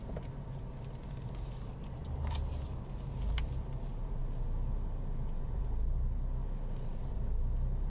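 Car engine running and road noise heard from inside the cabin, a low rumble that grows louder from about two seconds in as the car pulls away, with a few light clicks early on.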